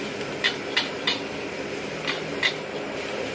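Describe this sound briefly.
Metal spatula scraping and clanking against a wok as fried noodles are stir-fried.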